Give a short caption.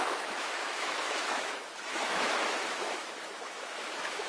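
Gentle surf breaking on a sandy beach.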